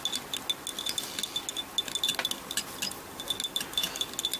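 Metal teaspoon stirring tea in a Turkish tulip-shaped tea glass, clinking rapidly against the glass several times a second with a bright ringing tone, with a brief lull past the middle.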